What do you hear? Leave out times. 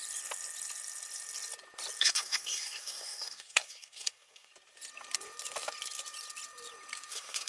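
Plastic packaging crinkling and rustling as snack wrappers and cup-noodle seasoning packets are handled, with scattered sharp clicks and taps.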